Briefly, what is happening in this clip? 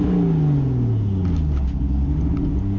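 Turbocharged 2JZ straight-six of a 1995 Toyota Soarer driving under load.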